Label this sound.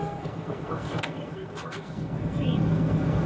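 train horn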